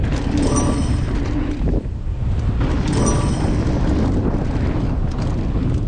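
Wind buffeting the camera microphone on a mountain bike descending a dirt trail at speed, with the rumble of the tyres and bike over the ground. Brief higher-pitched buzzes twice over it.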